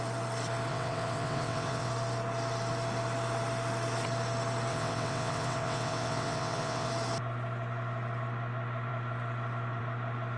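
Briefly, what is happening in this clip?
Metal lathe running with a steady motor hum and a constant whine as a turning tool cuts the bronze front hub.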